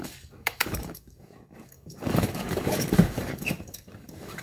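Airedale terriers moving about on a car's back seat: a few sharp clicks like collar tags and claws, then scuffling with some soft low dog noises in the second half.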